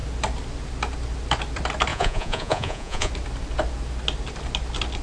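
Typing on a computer keyboard: irregular key clicks, a few per second, over a steady low hum.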